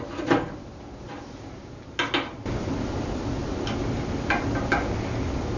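A few faint, irregular clicks and taps of small metal parts being handled, over a faint room hiss.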